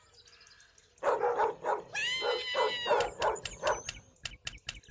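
Dog barking: a quick run of barks about a second in, then a longer whining yelp, then a string of short sharp yips.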